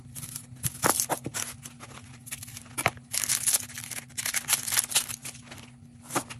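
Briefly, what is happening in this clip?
Chef's knife chopping a red onion on a plastic cutting board: quick runs of sharp knife strikes on the board with crunching through the onion, in bursts with short pauses.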